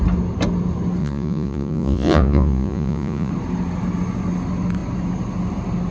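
Six-cylinder turbo diesel of a Hino 268 dump truck idling steadily with a low hum, with two brief bumps, one just after the start and one near two and a half seconds in.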